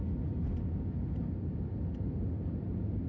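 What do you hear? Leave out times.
Steady cabin noise of a jet airliner descending on approach to land.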